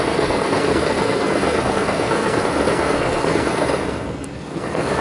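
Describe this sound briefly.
Wire harness braiding machine running with a loud, dense, steady mechanical noise.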